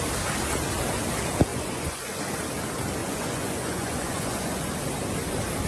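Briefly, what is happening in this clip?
Flash-flood water rushing down a street in a steady, even rush of water noise, with a few brief knocks.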